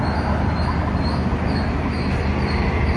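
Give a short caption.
Outdoor ambience.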